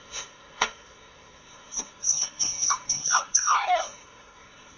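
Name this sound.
puppy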